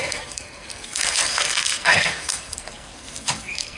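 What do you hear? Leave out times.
Candy wrapper crinkling and crackling in irregular fits as it is unwrapped by hand.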